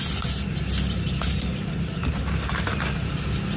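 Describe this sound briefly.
Outdoor riverside ambience.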